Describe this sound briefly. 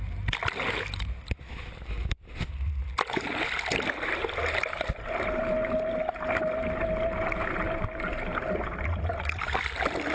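Water rushing and gurgling past a camera towed underwater behind a sport-fishing boat.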